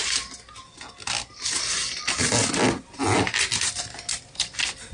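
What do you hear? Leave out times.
A square of origami paper being folded and creased by hand: crisp rustling and crinkling, with fingers rubbing along the creases as the paper is pressed flat.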